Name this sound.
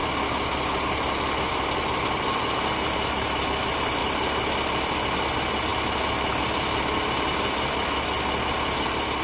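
engine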